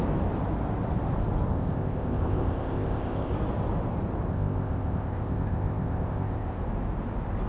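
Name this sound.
traffic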